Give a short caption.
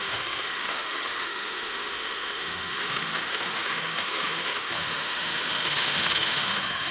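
KitchenAid electric hand mixer running steadily, its beaters whipping a thick cream mixture in a glass bowl.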